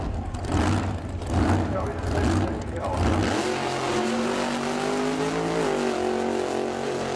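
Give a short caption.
Supercharged V8 drag-racing engines running loud on the strip.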